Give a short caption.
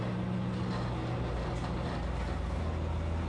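Diesel railcar running at speed.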